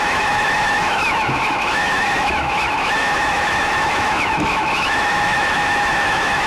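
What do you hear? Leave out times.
Race car engine at high revs, heard loud and distorted from on board, its steady note dipping briefly and climbing back several times as the car circles a dirt oval.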